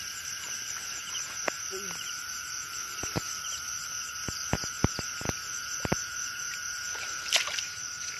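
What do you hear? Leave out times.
Night chorus of insects and frogs: steady, high-pitched insect trilling with scattered sharp clicks.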